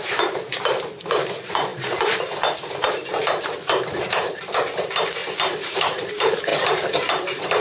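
Round-headed mason's mallet striking a claw tool, about three quick strikes a second, as the claw chips thin layers of waste off a chamfer on a block of soft Bath stone.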